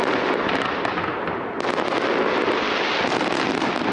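Fireworks salute: many shells bursting, a dense continuous rumble of bangs and crackles, with sharper spells of crackling about two seconds in and again past three seconds.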